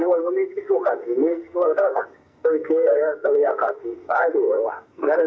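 Speech only: a voice talking in Somali, in phrases with brief pauses. It sounds thin and narrow, as over a phone line.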